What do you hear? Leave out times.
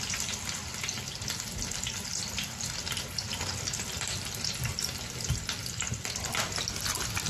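Venison or elk burger patties searing in hot oil in a cast-iron skillet: a steady sizzle with frequent small crackles and pops. This snap and crackle is how the pan's heat is judged, a sign that the oil is hot enough for a sear.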